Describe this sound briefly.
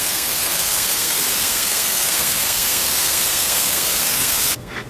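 A steady hiss of static-like noise that slowly swells louder.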